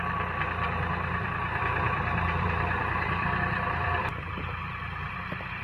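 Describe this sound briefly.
Farmtrac 45 tractor's three-cylinder diesel engine running steadily under load while pulling a potato digger through the soil.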